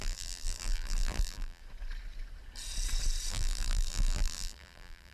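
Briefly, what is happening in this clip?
Rowboat being rowed.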